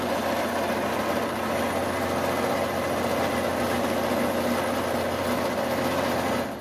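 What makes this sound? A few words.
milling machine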